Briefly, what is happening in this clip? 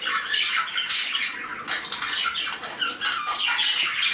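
Small birds chirping and chattering busily, many short calls overlapping, with a few sharper, louder calls standing out.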